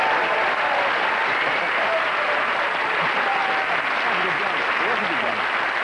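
Studio audience applauding steadily, with some voices over the clapping.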